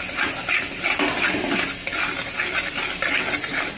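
Steel spatula stirring and scraping beaten eggs around a metal kadhai, in repeated irregular strokes with a sharper clink about a second in, over the soft sizzle of the eggs frying in hot oil.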